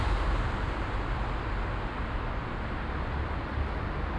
cologne, deutz, opladener str, durchfahrt an lanxess arena
fahrzeugtunnel an und unter der neu benannten kölner arena, morgens, zwei ampelphasen
soundmap nrw: social ambiences/ listen to the people - in & outdoor nearfield recordings
29 December 2008, ~22:00